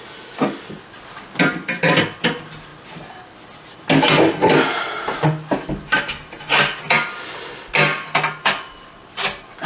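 Copper pipe and fittings knocking and clinking against each other and a wooden tabletop as the pipe assembly is handled, with a string of irregular sharp clunks and a little scraping.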